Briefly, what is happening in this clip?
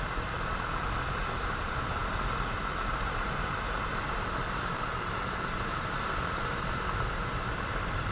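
Cessna 172's piston engine and propeller droning steadily, heard inside the cabin with a rush of wind noise.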